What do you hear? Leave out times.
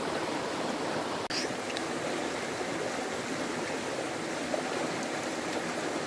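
Steady rushing of running water, like a stream.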